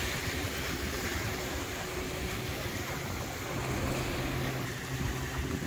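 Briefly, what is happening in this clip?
Steady low motor hum over a wash of wind and water noise.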